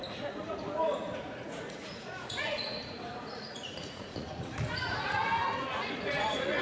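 Basketball game in a large gym: a ball bouncing on the hardwood court among shouting voices of players and spectators, which grow louder about four and a half seconds in.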